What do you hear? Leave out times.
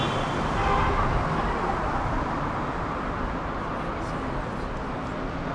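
Street traffic noise: a steady wash of passing cars and engines on a busy city street.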